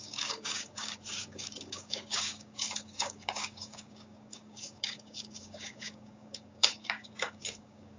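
Scissors cutting thin paper: a long run of short, quick snips at an uneven pace, a few louder than the rest.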